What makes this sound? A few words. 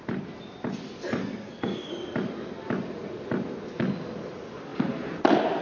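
ball bounce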